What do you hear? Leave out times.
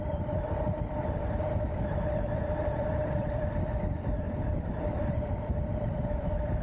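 Ariel Rider X-Class 52V electric bike cruising at steady speed: wind rushing over the camera microphone and tyre noise make a constant rumble, with a steady electric motor whine over it.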